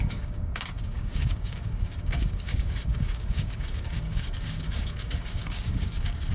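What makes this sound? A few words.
hand tools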